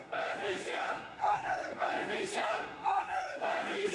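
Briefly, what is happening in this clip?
Large crowd chanting a slogan in unison.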